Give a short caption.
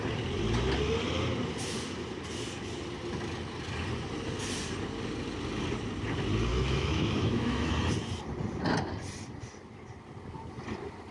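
Diesel dump truck engine running and revving up several times while its tipper bed is raised to dump a load of soil.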